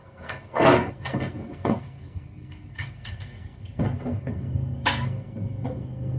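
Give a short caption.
Irregular clunks, clicks and rattles of hands working on a portable generator's plastic and metal parts.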